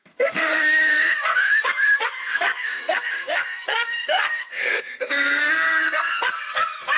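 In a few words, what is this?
laughter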